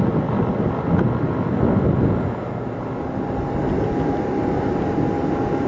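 Jet aircraft noise on an airport apron: a Boeing 777 freighter's engines give a steady rumble. About two and a half seconds in this drops to quieter steady jet noise with a thin high whine.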